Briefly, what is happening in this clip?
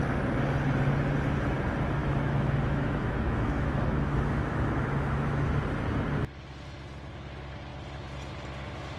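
Motor vehicle engine running steadily with a low hum.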